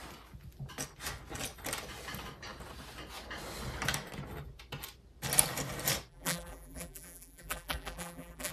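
Small birch-plywood jigsaw pieces clicking and clattering as fingers pick them up, shuffle them and set them down on a wooden tabletop. The clicks come irregularly, with a busier, louder patch a little past halfway.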